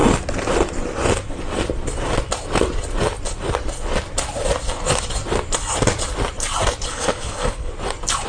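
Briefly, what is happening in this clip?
Shaved ice packed into balls being bitten and chewed: a dense, irregular run of crisp crunches and crackles as the ice breaks between the teeth.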